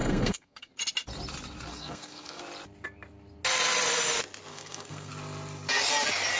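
Angle grinder cutting steel bar in two short, loud bursts, the first about halfway through and the second near the end. A quieter steady machine noise runs between them. A loud stretch of machine noise at the very start cuts off abruptly.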